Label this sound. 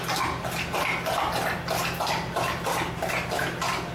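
dog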